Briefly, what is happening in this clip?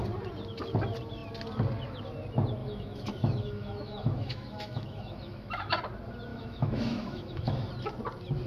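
Chickens clucking in a coop, with a steady stream of short high calls over repeated low clucks.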